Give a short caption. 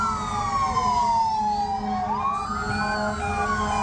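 Several fire apparatus sirens wailing together, their pitches slowly rising and falling out of step with each other.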